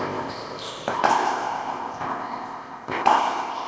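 Racquetball rally: the hard rubber ball cracking off racquets and the court's walls and floor, each sharp hit followed by a long echo in the enclosed court. The loudest hits come about a second in and about three seconds in, with lighter knocks between.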